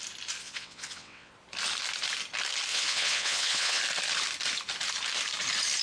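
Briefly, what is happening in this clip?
Plastic LEGO parts bags crinkling as they are torn open, and small plastic LEGO pieces clattering as they are poured out and spread by hand onto a cutting mat.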